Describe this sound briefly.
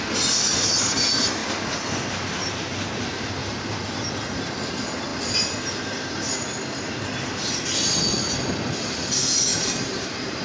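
Double-stack container cars of a Union Pacific freight train rolling past: a steady rumble of steel wheels on rail with rhythmic clicking over the rail joints.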